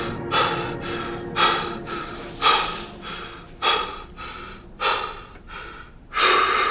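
Tense, heavy breathing: short breaths in and out, about one breath a second, the loudest near the end.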